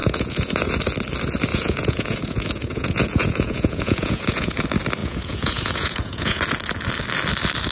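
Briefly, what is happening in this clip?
Wind in pine treetops.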